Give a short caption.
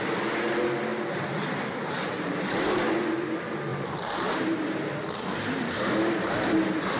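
Grave Digger monster truck's supercharged V8 revving hard, its pitch rising and falling again and again as the truck drives the dirt jumps.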